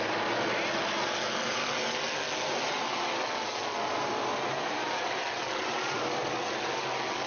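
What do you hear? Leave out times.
Engines of a field of thunder stock race cars running on a dirt oval track, a steady, continuous loud sound that does not let up.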